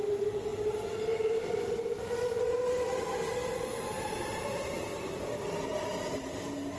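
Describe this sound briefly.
Stuttgart S-Bahn electric multiple unit accelerating away.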